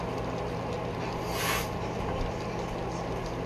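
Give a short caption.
Steady low hum over an even wash of background noise.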